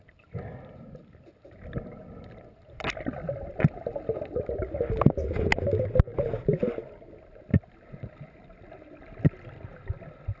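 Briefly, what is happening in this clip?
Muffled underwater sound picked up by a submerged camera: a wash of water noise broken by many small clicks and knocks.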